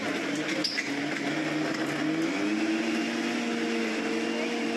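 Electric kitchen mixer grinder switched on and running, grinding chutney in its jar: a loud, steady motor whir whose pitch rises a little about halfway through.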